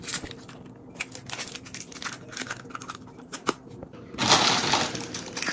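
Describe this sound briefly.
Small clicks and crinkling as plastic Easter eggs are handled and snapped shut and candy wrappers are handled.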